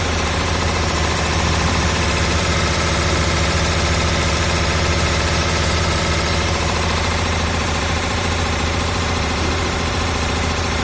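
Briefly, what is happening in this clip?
Six-spindle CNC needle winding machine running, winding wire onto brushless motor stators: a steady mechanical hum with a strong low tone, unchanging throughout.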